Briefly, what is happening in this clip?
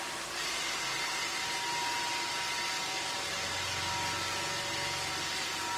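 iRobot Roomba robot vacuum running across a tiled floor: a steady motor-and-brush whir with a thin, high whine on top.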